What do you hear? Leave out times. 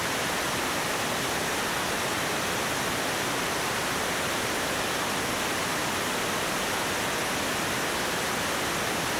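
Steady, even rush of airflow over a camera mounted under the wing of a Cessna 205 cruising at about 160 mph.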